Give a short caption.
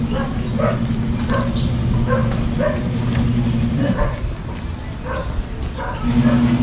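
Street ambience in a narrow alley: a steady low engine hum that fades out and comes back several times, with short voices and calls over it.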